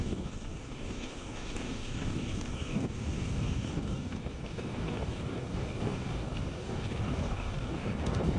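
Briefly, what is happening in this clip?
Wind rushing over an action camera's microphone together with mountain bike tyres rolling fast over a chalk gravel track, a steady noise full of small crunches, crackles and rattles.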